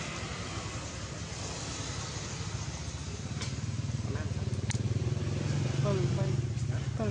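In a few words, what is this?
vehicle engine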